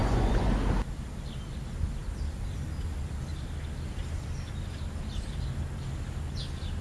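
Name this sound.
car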